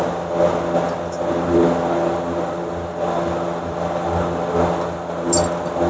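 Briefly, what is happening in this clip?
A steady mechanical hum made of several level tones runs throughout, the sound of a machine running in the shop.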